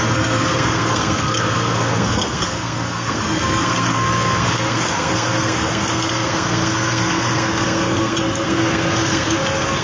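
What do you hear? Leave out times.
A moving road vehicle heard from inside its cabin: a steady engine hum over road and wind noise.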